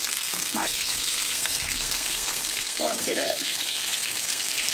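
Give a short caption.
Crumbed rabbit fillets shallow-frying in hot oil in a nonstick pan, a steady sizzle while the pieces are turned over with tongs.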